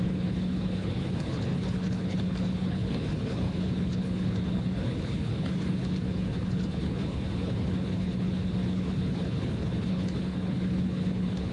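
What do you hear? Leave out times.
Cabin noise of an Embraer E190 airliner taxiing: a steady low hum from its GE CF34-10E turbofans at taxi power, with a strong low tone that wavers slowly and a faint high whine.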